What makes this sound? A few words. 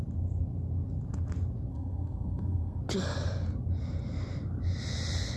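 plop sound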